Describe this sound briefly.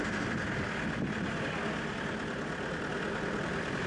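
A car running along a street, heard from inside the cabin: a steady engine and road noise.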